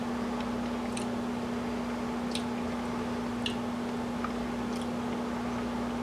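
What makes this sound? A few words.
mouth sounds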